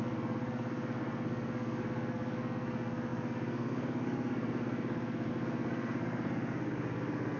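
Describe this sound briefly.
A steady low mechanical drone with a fast, even pulse, like an engine or motor running at a constant speed.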